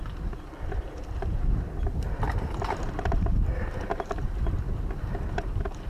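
Mountain bike riding over a dirt singletrack: a low wind rumble on the microphone with the clicking and rattling of the bike over bumps, busiest about two to four seconds in.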